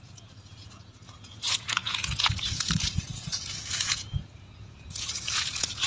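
Dry leaves and grass stems crackling and rustling as a hand scrapes through leaf litter on sandy ground. There are two spells: one starting about two seconds in, and another from about five seconds in.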